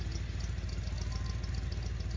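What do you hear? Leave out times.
A 327 cubic-inch V8 with a four-barrel carburettor idling steadily, its even low pulsing heard through dual Flowmaster mufflers.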